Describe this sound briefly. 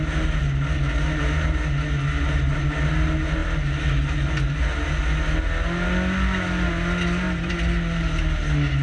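Banger racing car's engine heard from inside its stripped-out cabin, running at low to moderate revs, its pitch rising and falling several times as the driver eases on and off the throttle.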